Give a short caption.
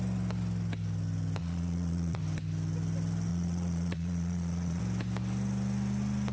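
A pickup truck's engine running steadily.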